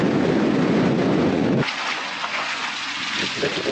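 Steady road and tyre noise of a vehicle driving on a highway, heard from inside the cab. About two seconds in it cuts to a fainter outdoor hiss.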